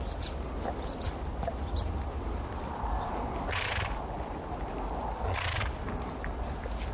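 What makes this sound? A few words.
horse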